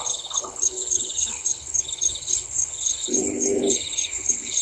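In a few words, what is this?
goose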